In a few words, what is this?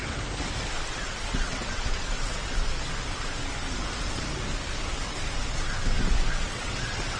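sticks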